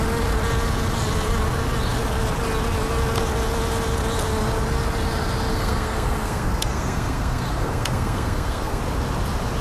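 Flying insects buzzing around a flowering shrub: a steady hum that fades out about six seconds in, over a constant low rumble.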